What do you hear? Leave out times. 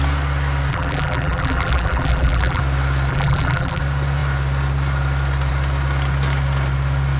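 John Deere 1010 crawler dozer's four-cylinder gasoline engine running under load while pushing dirt and rubble.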